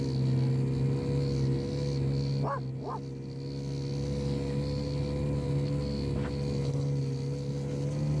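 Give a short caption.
Off-road side-by-side engine idling steadily.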